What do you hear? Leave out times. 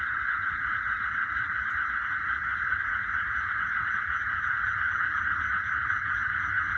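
Dense night-time chorus of calling animals, a steady massed churring with no break.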